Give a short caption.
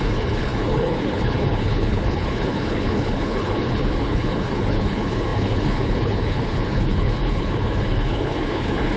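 Steady rushing airflow noise inside the cockpit of an ASW 20B sailplane gliding in cruise, with no engine running.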